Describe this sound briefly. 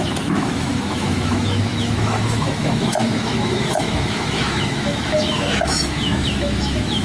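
Cleaver chopping carrot on a thick wooden chopping block: about ten sharp knocks at an uneven pace, some in quick pairs and one longer pause. Faint bird chirps sound in the background.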